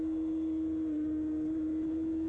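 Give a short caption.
Kawasaki ZX-6R 636's inline-four engine running hard at high revs on the racetrack.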